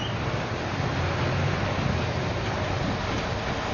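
Truck-mounted mobile crane's diesel engine running steadily under load as it lifts a backhoe loader: a low drone beneath a rushing hiss.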